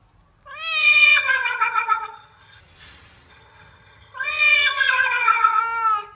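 Wet cat in a grooming bag meowing twice while being bathed: two long, drawn-out meows of about two seconds each, each falling in pitch, with a short faint hiss between them.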